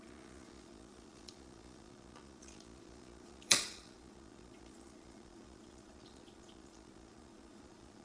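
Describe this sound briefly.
Steady low electrical hum in a kitchen.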